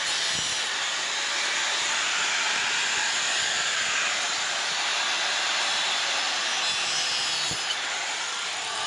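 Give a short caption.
Angle grinder cutting away a plastic bracket on the back of a car grille: a loud, gritty cutting noise over the grinder's steady motor whine.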